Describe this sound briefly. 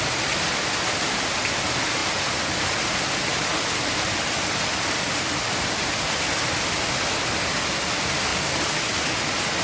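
Steady, even rushing noise that does not change throughout.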